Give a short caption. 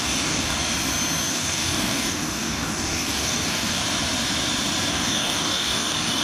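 Jet engine running steadily at idle.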